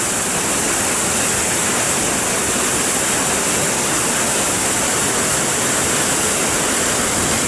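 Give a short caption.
Waterfall pouring over a rock ledge into a churning pool in a narrow gorge: a loud, steady rush of falling water.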